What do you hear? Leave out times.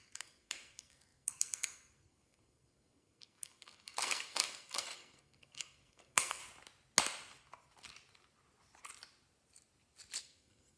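Hard plastic toys handled by hand: a string of short clicks, taps and knocks.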